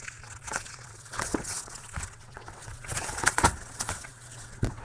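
Plastic wrapping crinkling and tearing as a box of trading cards is opened by hand: irregular crackles with a few sharper snaps, loudest about three and a half seconds in.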